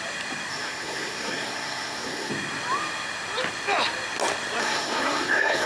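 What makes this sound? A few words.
cricket bat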